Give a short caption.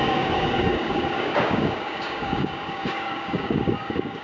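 JR West 227 series electric train passing through a station without stopping: a steady running rumble with wheel knocks over the rail joints and a steady high whine through most of the pass.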